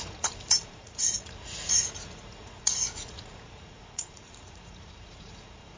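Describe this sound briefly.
A metal fork clinking and scraping against a ceramic bowl while pancit canton noodles are slurped and eaten, in short irregular bursts with pauses between.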